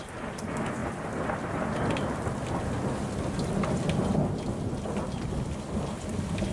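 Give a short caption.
Thunder rolling in two long rumbles.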